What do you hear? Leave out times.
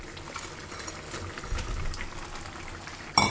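Fried bottle-gourd koftas pushed from a steel bowl into a pan of simmering yogurt gravy.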